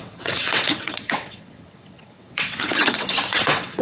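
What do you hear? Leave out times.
Foil wrapper of a trading-card pack crinkling and tearing as it is handled and opened, in several short bursts.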